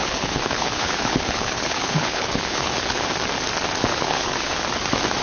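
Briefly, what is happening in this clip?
Heavy downpour falling steadily on wet pavement, a dense, even hiss with no let-up.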